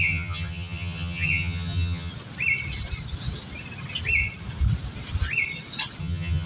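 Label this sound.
chirping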